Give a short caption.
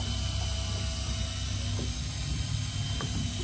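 Hand-cranked deep-sea fishing reel being wound in, its mechanism giving irregular light clicks over a steady low hum.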